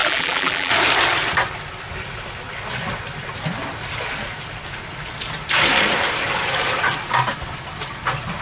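Water splashing and sloshing in a shallow plastic koi bowl as a large koi stirs the surface. There are two bouts of splashing, one at the start and one about six seconds in, with small sharp slaps and a lighter slosh between them.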